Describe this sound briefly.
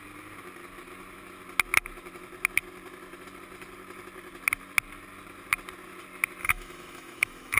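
Yamaha Banshee quad's twin-cylinder two-stroke engine heard from on board while riding, its pitch rising and falling with the throttle, with scattered sharp knocks.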